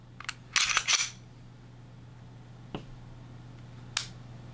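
Dry-fire clicks from an unloaded Heckler & Koch USP 45 Compact Tactical pistol. The slide is racked in a quick cluster of metallic clicks about a second in, then single trigger clicks follow near three and four seconds as the trigger resets and breaks. The reset has little travel.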